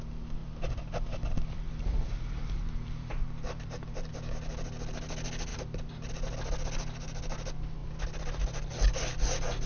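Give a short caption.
Graphite pencil scratching and shading on drawing paper, picked up close by a clip-on microphone: fast runs of short strokes.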